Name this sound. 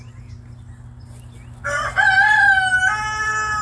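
rooster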